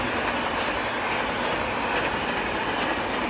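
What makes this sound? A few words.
train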